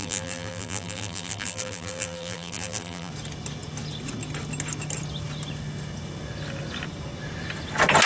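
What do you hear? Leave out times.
Ratchet wrench clicking in short strokes as it turns the forcing screw of a gear puller, drawing the crankshaft gear off a Ford 4.9-litre inline-six.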